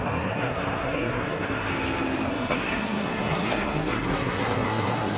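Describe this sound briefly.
Boeing 767-300 airliner's twin turbofan engines at takeoff thrust, a loud steady roar with a high whine.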